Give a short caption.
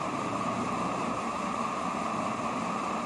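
Steady background hiss, like a running fan or air conditioner.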